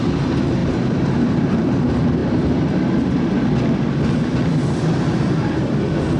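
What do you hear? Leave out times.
San Francisco cable car running along its track.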